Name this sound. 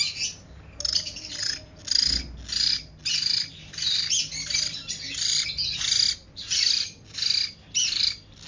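myna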